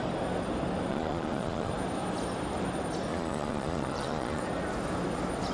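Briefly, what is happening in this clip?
Steady murmur of a very large crowd of pilgrims, thousands of voices blended into one continuous wash, with a low steady hum underneath.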